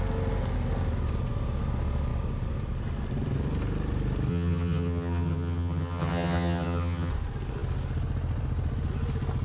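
Motorcycle engine running as the bike rides on, with a rise and fall in pitch about five and a half to six and a half seconds in.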